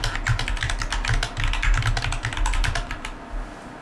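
Typing on a computer keyboard: a quick run of keystrokes that stops about three seconds in.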